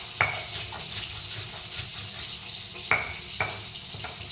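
Stone pestle grinding red chilies, shallots and garlic in a stone mortar: a steady gritty scraping and crushing, broken four times by sharp clinks of stone striking stone, two near the start and two about three seconds in.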